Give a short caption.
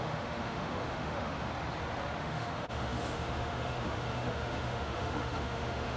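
Fire trucks' diesel engines running steadily at the fire ground, a constant mechanical drone.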